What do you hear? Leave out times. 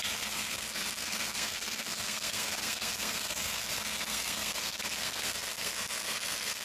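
Chicken breasts frying in olive oil and butter in a skillet: a steady sizzle with scattered small pops.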